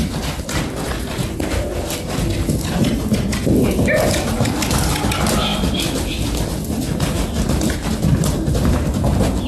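An Orlov-Rostopchin mare's hooves beating on sand footing as she canters loose: a steady run of hoofbeats, with a louder thud about three and a half seconds in and again near the end.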